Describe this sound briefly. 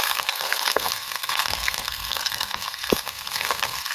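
Bacon and eggs sizzling in a frying pan over a wood campfire, with dense fine crackling from the pan and fire.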